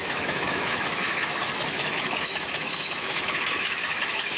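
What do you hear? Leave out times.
WDM-7 diesel locomotive chugging under load as it hauls a passenger train away from a stop, heard from the coach right behind it, over the steady rumble of wheels on the rails.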